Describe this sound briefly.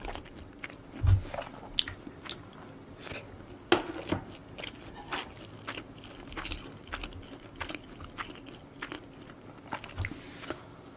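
Close-miked chewing and biting of stir-fried spicy pork, with many short mouth clicks and smacks scattered irregularly throughout.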